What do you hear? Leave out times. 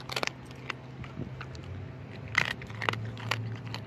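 Czechoslovakian Wolfdog chewing raw chicken on the bone right at the microphone, with irregular sharp crunches and cracks.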